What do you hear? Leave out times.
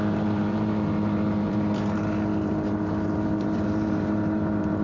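Wood chipper engine running steadily at working speed.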